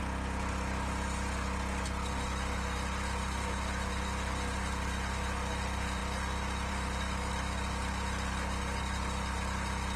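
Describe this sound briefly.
Small petrol engine of a log splitter running at a steady note throughout while logs are split, with some cracking of wood.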